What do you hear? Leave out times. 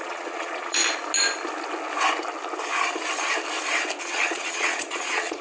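Minced meat (kheema) being stirred in an open pressure cooker with a metal slotted spoon: irregular scraping and clinking of the spoon against the pot over a low steady hiss.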